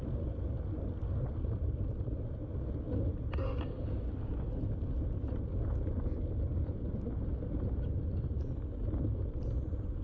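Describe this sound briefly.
Steady low rumble of wind and riding noise on a camera mounted on a mountain bike.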